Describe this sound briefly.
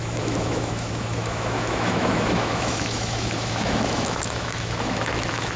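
Thick-fried tofu (atsuage) sizzling in oil in an iron frying pan on a camp stove, a steady frying hiss dotted with small pops. A faint low hum sits underneath for much of the time.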